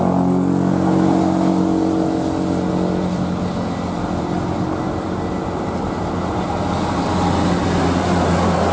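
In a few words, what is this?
jet engine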